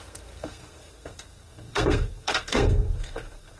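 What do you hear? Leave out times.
A front door being pulled shut from outside.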